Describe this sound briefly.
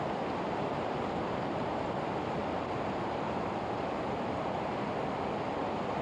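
Steady rush of a river's flowing current, an even noise with no distinct events.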